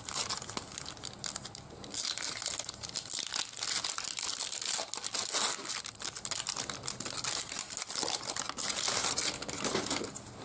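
A trading-card pack wrapper being torn open and crinkled: a dense, crackly rustle that gets louder about one and a half seconds in and goes on until near the end.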